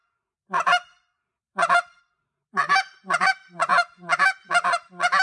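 Short reed goose call blown in sharp clucks. Two single clucks come about a second apart, then from about three seconds in a quick run of clucks in close pairs.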